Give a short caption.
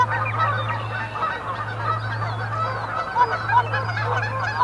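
A dense, unbroken outdoor chorus of many short honk-like calls from a flock of birds.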